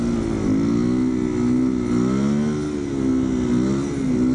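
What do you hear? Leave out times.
Kawasaki Z125 Pro's small single-cylinder engine revving up and down under riding.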